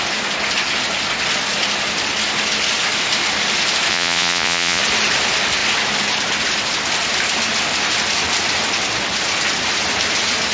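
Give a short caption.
Heavy rain pouring down, an even, steady hiss with no break.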